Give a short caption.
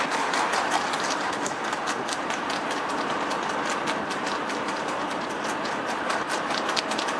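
Hooves of two harness-racing trotters striking wet tarmac at a fast trot: a quick, steady run of clicks over the road and wind noise of the moving camera vehicle.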